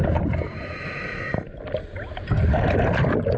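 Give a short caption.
Scuba diver breathing through a regulator, heard underwater.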